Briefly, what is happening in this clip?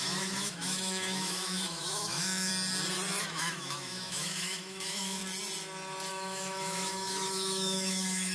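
Small petrol engines of several 1/5-scale RC cars running at once: one holds a steady, high-pitched buzz while others rise and fall in pitch as they are throttled on and off.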